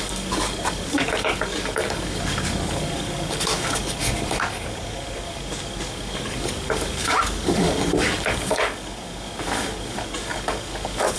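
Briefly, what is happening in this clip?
Pieces of a small wooden coaster holder being handled and pressed together on a work board by hand: scattered light knocks, taps and rubbing, irregular and short.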